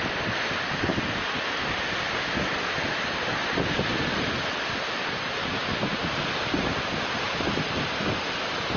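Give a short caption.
Mississippi River floodwater rushing and churning through the open gated bays of a concrete flood-control spillway, making a loud, steady rush of white water.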